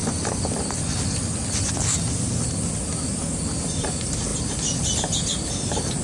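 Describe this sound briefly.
Steady high-pitched insect chorus, like crickets.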